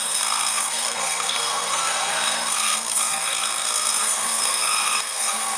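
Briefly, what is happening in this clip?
Disc sander on a 4-by-36-inch belt and disc sander running steadily while a wooden 2x4 handle is pressed against the spinning abrasive disc, grinding the wood into a rounded grip.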